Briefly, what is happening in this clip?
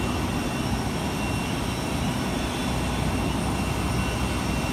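Jet aircraft turbine noise on an airport apron.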